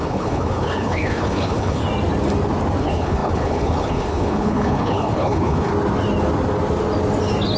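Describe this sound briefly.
Songbirds chirping in many short calls.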